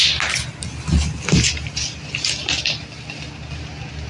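Paper pages of a handmade book being handled, with a few sharp clicks and soft thumps in the first three seconds, then quieter.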